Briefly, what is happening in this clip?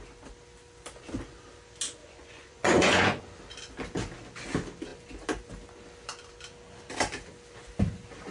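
Cobbler's knife and hand tools cutting and prying a Goodyear welt off a boot: irregular clicks, scrapes and knocks, with a few louder bursts.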